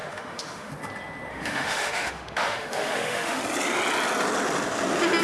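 Skateboard wheels rolling over rough asphalt: a steady rolling noise that grows louder about one and a half seconds in.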